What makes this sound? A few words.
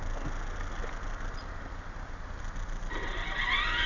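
RC helicopter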